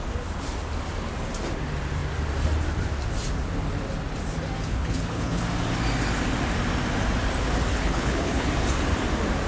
Fumer Crée Une Dépendance Irréversible
wld, world listening day